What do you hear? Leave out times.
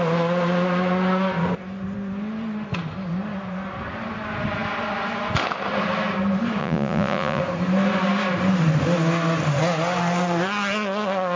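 Renault Clio R3 rally car's 2.0-litre four-cylinder engine revving hard on a gravel stage, its pitch climbing and dropping again and again with throttle and gear changes.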